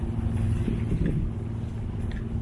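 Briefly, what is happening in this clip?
A steady low motor drone with a few faint ticks over it.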